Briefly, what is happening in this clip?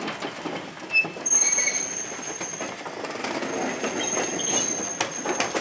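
A slow shunting train of a louvre van and diesel shunting locomotives rolling past, with a dense run of wheel clicks and knocks over the rail joints.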